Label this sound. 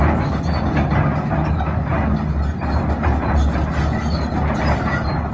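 excavator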